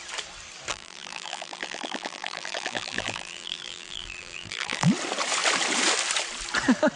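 Steady fast ticking as a topwater lure is retrieved across the surface with a baitcasting reel, with faint bird chirps. About four and a half seconds in, a wels catfish strikes the lure in a loud, heavy splash that keeps churning, and an excited shout rises near the end.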